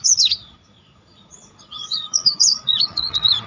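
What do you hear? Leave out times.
A caged tralis songbird singing.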